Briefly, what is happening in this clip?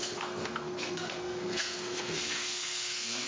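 Sheets of printing paper being handled and laid on the steel bed of a printing press: rustling, light knocks and clicks.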